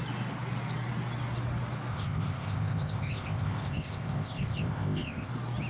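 Small birds chirping in quick, repeated calls over a low, steady hum.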